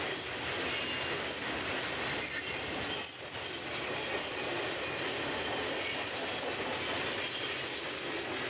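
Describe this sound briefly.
Mixed freight train's cars rolling past: a steady loud rumble of wheels on rail with a high-pitched squeal from the wheels now and then.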